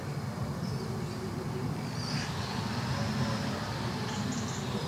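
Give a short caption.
Outdoor ambience.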